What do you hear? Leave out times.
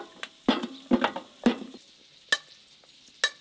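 Food sizzling in a hot pan while a metal utensil stirs it, scraping and knocking against the pan.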